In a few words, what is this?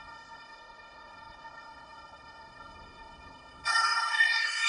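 fire engine siren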